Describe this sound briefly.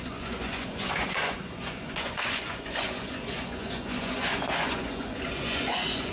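A disposable aluminium foil pan crinkling and rattling as raw pork rib racks are rubbed and turned over in it. Irregular crackles and handling noises run throughout.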